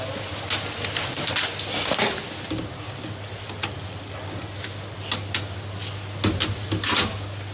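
Metal clicks and rattles of a coin-operated left-luggage locker as its code knobs are turned and its handle tried: scattered sharp clicks, with a louder metallic rattle about two seconds in and another near the end.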